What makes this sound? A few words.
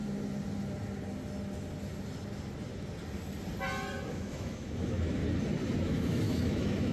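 train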